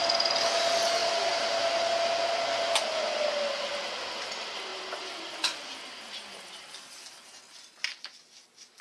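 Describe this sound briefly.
A Bridgeport milling machine's end mill cuts a slot in an aluminum block by conventional milling: a steady, loud whine with cutting noise.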